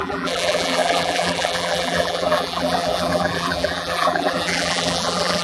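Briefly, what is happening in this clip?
Tractor diesel engine running steadily under load, driving a 12-inch centrifugal tubewell pump, with water gushing from the discharge pipe.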